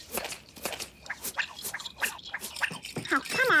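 Irregular small clicks and crackles as puppet line is let out from a reel, followed near the end by a man's voice.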